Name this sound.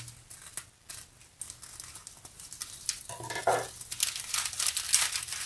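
plastic bag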